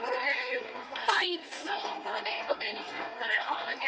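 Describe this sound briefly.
Overlapping chatter of several young voices talking at once.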